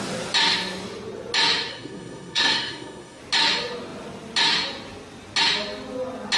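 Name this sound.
metronome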